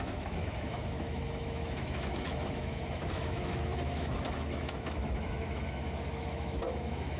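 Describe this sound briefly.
Diesel engines of an Isuzu rear-loader garbage truck and a Toyota skid-steer loader running steadily while the loader's grab tips bulk household rubbish into the truck's rear hopper, with repeated crashes and clatters.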